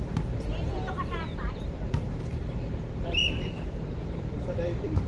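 Volleyball being struck by hands in an outdoor game: a few sharp smacks over a steady low hum, with faint distant voices and shouts from players.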